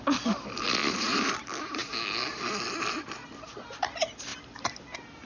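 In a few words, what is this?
laughter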